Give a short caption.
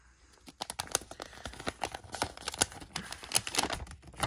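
A folded paper instruction sheet being opened out.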